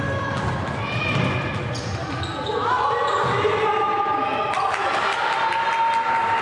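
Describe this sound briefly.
Basketball game sounds in a large sports hall: the ball repeatedly bouncing and thudding on the hardwood court while players and spectators call out, all echoing in the hall.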